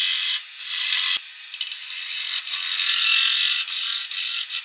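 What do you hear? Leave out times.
A turning gouge cutting the face of a spinning wooden piece on a wood lathe.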